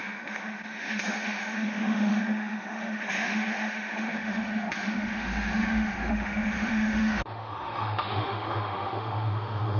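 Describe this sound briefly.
Ice hockey play heard from beside the net: skates scraping the ice and clicks of sticks and puck over a steady low hum of the rink.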